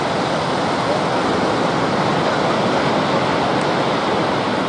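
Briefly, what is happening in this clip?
Steady wash of sea surf breaking on a sandy beach, with some wind on the microphone.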